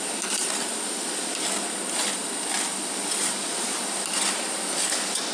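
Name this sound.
spatula scraping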